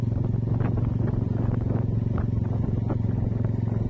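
Motorcycle engine running steadily at an even cruising speed, heard from on the bike itself.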